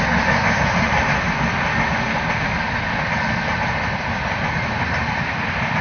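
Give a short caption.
Indian passenger train's coaches passing close by at speed: a steady loud rush of wheels on rail with clickety-clack.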